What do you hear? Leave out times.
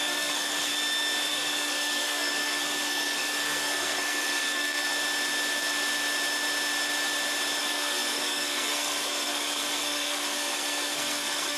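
A few light knocks.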